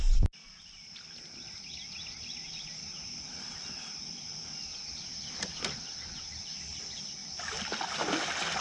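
A brief low rumble cuts off abruptly, leaving quiet open-water ambience with a steady high-pitched buzz. About seven and a half seconds in, a hooked bass splashes and thrashes at the surface while it is played on a bent rod.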